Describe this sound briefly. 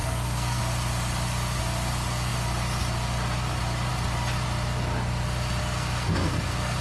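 An engine idling steadily with an even low hum, on the storage-container delivery truck.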